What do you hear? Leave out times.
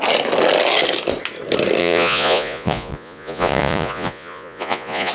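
Wooden toy trains and track being handled.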